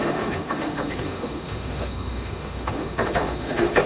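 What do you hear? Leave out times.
Crickets chirping in a steady high trill.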